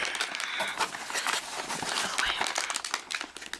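Packaging crinkling and rustling as a treat bag is handled, a dense run of quick, irregular crackles.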